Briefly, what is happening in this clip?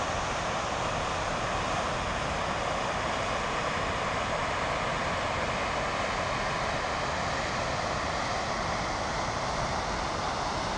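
A waterfall on a mountain river gives a loud, steady rush of water.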